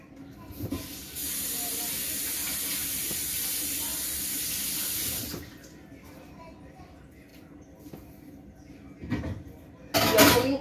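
A kitchen tap turned on, running steadily for about four seconds, then shut off. Near the end, a loud voice breaks in.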